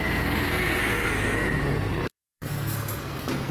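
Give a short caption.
Street traffic: a motor vehicle running close by with a steady low hum and a faint whine.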